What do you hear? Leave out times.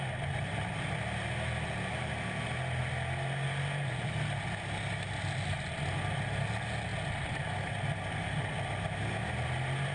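Street stock race car's engine heard from inside the car at racing speed, loud and under heavy throttle. Its note swells and eases in a repeating pattern as the car lifts for the turns and gets back on the gas, with a few brief lifts along the way.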